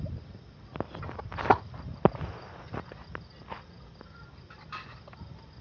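Irregular footsteps and shuffling close to the microphone, with several sharp clicks and knocks among them, the loudest about one and a half seconds in.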